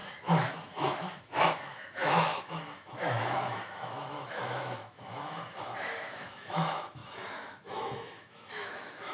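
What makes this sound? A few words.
breathing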